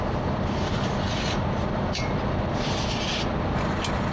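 Tractor engine idling steadily. Over it come a few short scrapes and a click as the steel support stand of a Pöttinger implement is pulled up through its tight guide, where it tends to jam.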